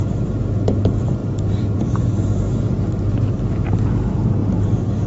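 Stylus scratching across a pen tablet in short strokes, with a couple of light taps about half a second in. A faint, steady low hum runs underneath.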